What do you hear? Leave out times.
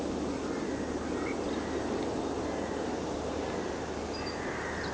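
Outdoor ambience.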